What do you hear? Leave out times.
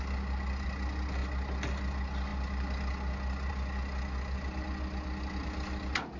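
Diesel engines of an excavator and a dump truck running steadily while the excavator loads ash logs into the truck's metal dump body.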